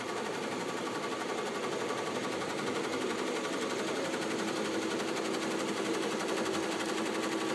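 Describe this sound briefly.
Tajima multi-head embroidery machines stitching at speed: a rapid, even mechanical clatter of the needles.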